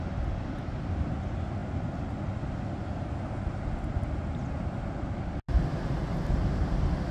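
Wind blowing on the microphone, a steady low rumble. The sound cuts out for an instant about five and a half seconds in, then the rumble comes back a little louder.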